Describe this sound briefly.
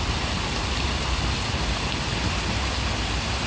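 Water pouring over small stone cascades into a pool, a steady splashing rush.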